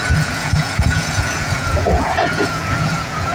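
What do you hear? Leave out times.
Ural-4320 six-wheel army truck's diesel engine running as the truck is driven off its parking spot. A steady high tone runs throughout, with irregular low thumps.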